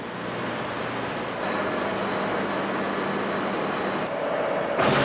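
Steady industrial machinery noise from an offshore platform crane hoisting cargo containers: a low mechanical hum under a broad rushing noise, growing louder about four and a half seconds in.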